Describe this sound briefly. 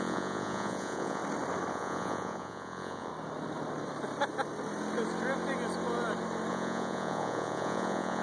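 A quad (ATV) engine running under throttle while it is ridden through snow.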